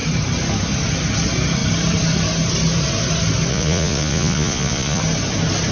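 Steady low mechanical hum, like a running engine, under a constant hiss.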